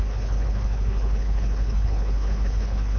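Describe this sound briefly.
AM General 6.5-litre diesel V8 of an M998 Humvee idling steadily, just started.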